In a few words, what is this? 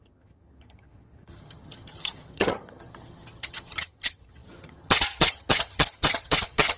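airsoft pistol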